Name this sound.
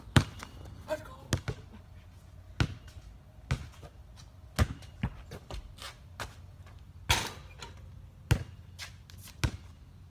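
basketball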